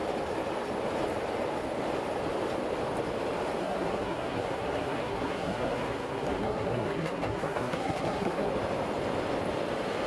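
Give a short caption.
A train rolling past on the rails.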